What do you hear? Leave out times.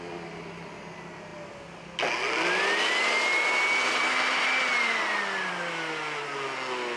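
Electric air blower blowing dust out of a car stereo's CD mechanism, its motor whining up in pitch and winding down again several times as it is switched on and off in short bursts.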